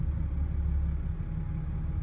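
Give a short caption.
Dennis Trident double-decker bus's diesel engine heard from a seat inside the bus, revving hard under acceleration.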